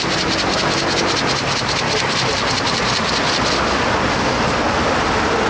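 Steady street traffic noise. For the first four seconds or so it carries a rapid, even ticking of about ten clicks a second.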